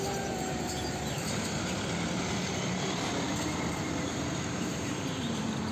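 Road traffic noise with a Hino fuel tanker truck's diesel engine running as it drives by. A faint engine tone slides down in pitch about four seconds in, and the sound cuts off suddenly near the end.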